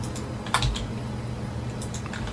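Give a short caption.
Computer keyboard keys and mouse buttons clicking, with the F key pressed several times.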